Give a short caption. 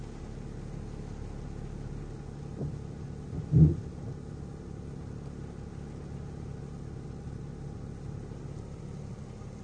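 Low engine hum and rumble heard inside the cabin of a BMW X6 creeping through muddy ruts, with a few sharp thumps as it goes over the rough track.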